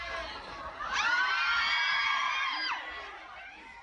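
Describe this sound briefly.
A crowd of fans screaming and cheering in high voices.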